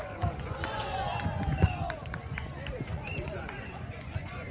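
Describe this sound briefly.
Players and spectators at a grass volleyball game calling out in overlapping voices.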